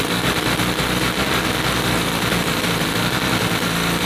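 CISON FG-VT9 9cc V-twin four-stroke air-cooled model gasoline engine running steadily at idle.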